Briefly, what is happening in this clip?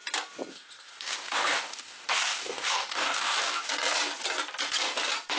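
Thin sheet-steel panels being handled, slid and set down on a workbench: irregular metallic rattling, scraping and clanking.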